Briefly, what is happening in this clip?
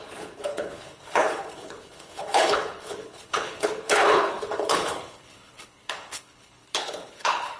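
Irregular clicks, knocks and metallic clatter of hand work at a car door's hinges and fittings as the door is being removed.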